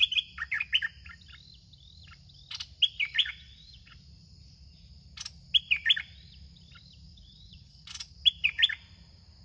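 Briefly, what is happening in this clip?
Red-whiskered bulbuls singing.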